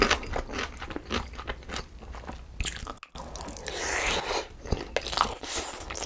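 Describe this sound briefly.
Close-miked eating: crisp crunching bites and wet chewing of kimchi and pickled radish with chicken and rice, in quick, irregular crackling clicks.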